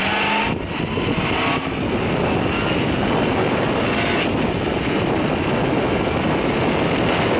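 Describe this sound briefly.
Racing car's engine heard from inside the cockpit at speed, over a dense, steady rush of noise.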